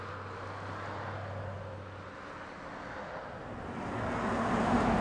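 Road traffic noise: a car approaches and passes, its tyre and engine noise swelling to loudest about five seconds in, then starting to fade.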